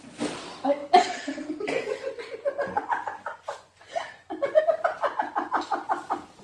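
A woman laughing, with a long run of quick, repeated laughs from about four and a half seconds in.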